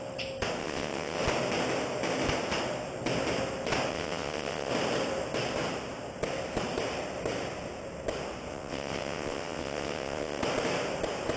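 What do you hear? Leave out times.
Rapid 9mm pistol gunfire from several IPSC stage runs mixed together, so the shots overlap into a dense, continuous volley echoing in a concrete indoor range.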